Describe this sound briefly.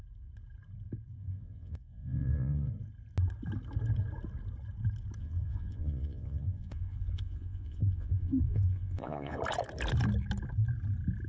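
Snorkeling heard underwater through a phone in a waterproof case.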